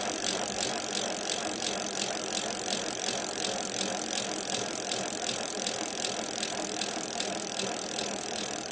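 Fast, even mechanical clicking over a steady high hiss, like a ratchet or a freewheel spinning.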